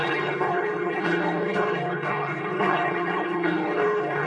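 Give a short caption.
Church bells swinging and ringing in a continuous peal, their strokes following each other closely so that each stroke rings on into the next, heard close up in the belfry.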